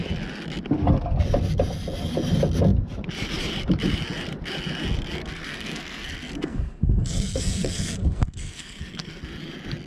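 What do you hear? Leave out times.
Fishing reel being cranked as a hooked fish is reeled in: steady gear whirring with clicks, plus knocks and rustling from handling the rod and gear.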